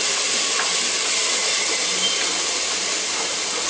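Minced ginger and garlic sizzling in very hot oil in a frying pan, a steady hiss. A couple of light ticks come from the wooden spatula scraping the last bits in from the bowl.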